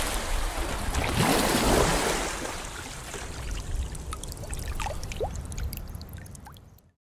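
Running, gurgling water, fading out gradually and cutting off abruptly about six and a half seconds in.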